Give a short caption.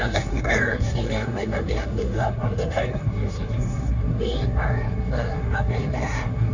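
A steady low road rumble of a car driving, heard from inside the cabin, with a voice going on over it most of the time.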